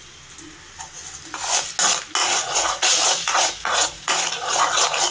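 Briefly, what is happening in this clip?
Metal spatula scraping and clattering in an aluminium kadai, stirring ginger-garlic paste as it fries in oil.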